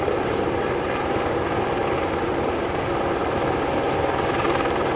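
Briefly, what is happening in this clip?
Rhaetian Railway 'Capricorn' electric train sets rolling steadily at low speed across a stone viaduct: a continuous rumble with a steady hum of several pitches.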